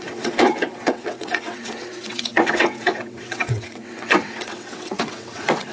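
Scattered sharp clicks and knocks of a flat bungee cord and its hooks being handled against a window air conditioner's case and a wooden cabinet, over a steady low hum.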